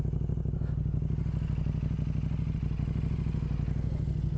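Ducati Monster 1200 S's L-twin engine idling steadily with an even pulse, at standstill.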